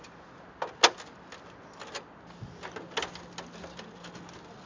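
Metal stovepipe sections for a small wood stove clinking and knocking as they are handled and pushed together. There is a sharp clink about a second in and a run of lighter taps around three seconds in.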